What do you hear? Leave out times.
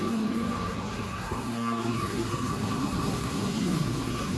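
Hydraulic power unit of a scrap metal baler, its electric motor and pump running with a steady hum made of several held tones.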